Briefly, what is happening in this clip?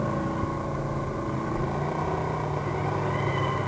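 ATV engine running under load as the quad wades through shallow water. The revs hold steady.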